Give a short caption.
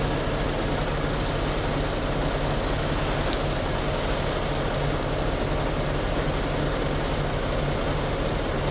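Inside a city bus: the engine running with steady road and cabin noise.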